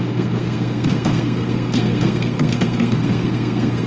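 Computer keyboard typing: irregular keystrokes, a few clicks a second, as a line of code is typed.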